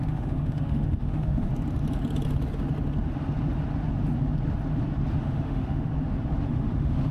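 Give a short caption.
Road bike tyres rolling on the road surface, a steady hum at cruising speed.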